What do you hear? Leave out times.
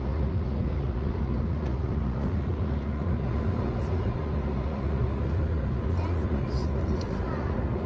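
Steady low rumble of road and engine noise inside a moving car's cabin, with a few faint clicks.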